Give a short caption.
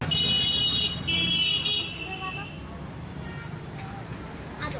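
Road traffic with a horn.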